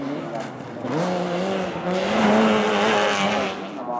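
Rally car engine revving hard as the car accelerates through the bend, its pitch climbing about a second in and then holding high, with a rushing hiss of tyres throwing snow over it in the second half.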